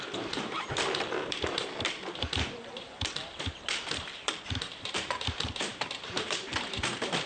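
Scattered sharp clicks and taps, several a second and unevenly spaced, typical of airsoft guns firing and BBs striking close by.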